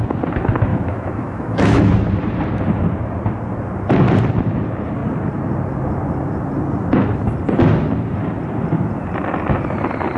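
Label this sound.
fireworks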